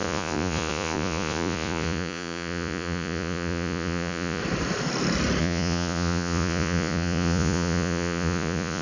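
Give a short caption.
Mitsubishi Fuso dump truck diesel engines running, loud and continuous.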